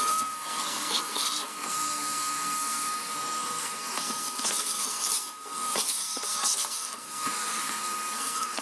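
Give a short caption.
Shop vacuum running with a steady whine, sucking up dirt and caked crud from the floor and a truck's wheel well, with scattered clicks as debris goes up the hose.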